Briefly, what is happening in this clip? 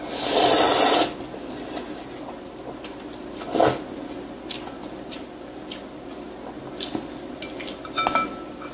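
Chopsticks and a soup spoon clinking and scraping against a glass bowl of noodle soup in scattered single clicks.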